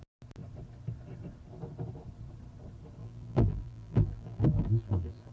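Three sharp knocks about half a second apart, with a few fainter bumps, against the inside of a barn owl nest box, over a steady low hum.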